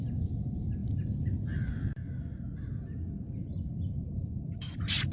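Crows cawing in the distance over a steady low rumble of outdoor background noise, then four loud, short bursts in quick succession near the end.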